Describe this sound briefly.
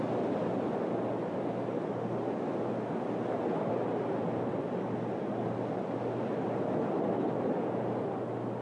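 Sea waves washing on a beach.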